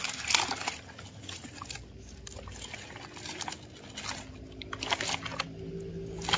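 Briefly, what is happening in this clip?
Plastic toy dump trucks pushed by hand over dry dirt, gravel and dead leaves: irregular crunching and scraping of the wheels and loose debris.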